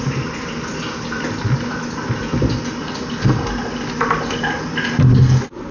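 Wooden kitchen cabinet doors being opened and handled: a few dull knocks and thumps over a low hiss, the loudest a little before the end.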